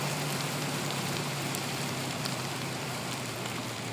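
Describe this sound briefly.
A car driving on a wet road in heavy rain, heard from inside the cabin: a steady engine drone under the hiss of rain and tyre spray.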